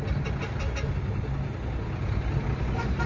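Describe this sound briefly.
Heavy diesel trucks idling with a steady low rumble.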